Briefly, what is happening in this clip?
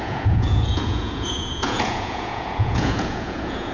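Squash rally: the ball's sharp cracks off the racket strings and the court walls at an irregular pace, with short high shoe squeaks on the wooden floor and some dull thuds.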